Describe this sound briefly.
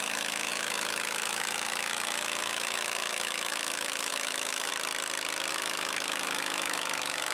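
Tractor engines running steadily: a John Deere 317 garden tractor and the farm tractor moving the weight-transfer pulling sled behind it.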